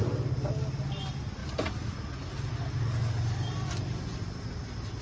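A steady low mechanical rumble, like a nearby engine, swelling and easing a little, with a couple of faint clicks.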